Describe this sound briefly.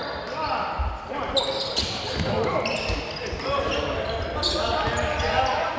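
Basketball game in a gymnasium: a ball being dribbled on the hardwood court amid players and spectators calling out, all echoing in the large hall.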